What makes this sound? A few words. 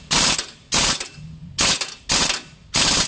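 impact wrench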